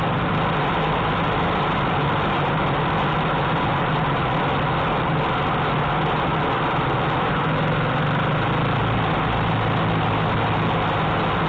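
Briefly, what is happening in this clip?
Single-cylinder four-stroke engine of an MT-series military trail motorcycle running steadily under way.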